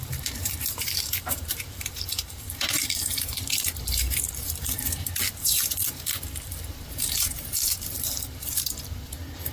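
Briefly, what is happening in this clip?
Shells of hard-boiled eggs being cracked and peeled off by hand: faint, scattered crackles and small clicks, with a couple of sharper taps.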